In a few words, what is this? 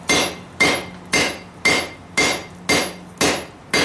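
hammer on anvil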